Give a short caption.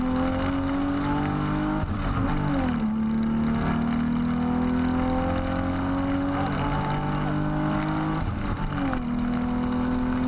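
BMW E36 328i's straight-six engine under full throttle, heard from inside the cabin. It climbs in pitch through the gears.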